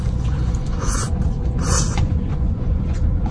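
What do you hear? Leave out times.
Close-up eating sounds: chewing a crusty baguette sandwich.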